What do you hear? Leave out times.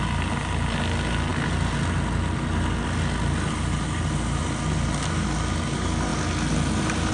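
Pressure washer engine running steadily, with the constant hiss of high-pressure water spraying from a rotary flat surface cleaner pushed across concrete.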